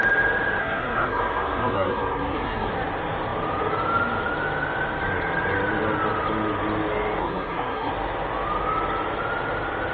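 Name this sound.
siren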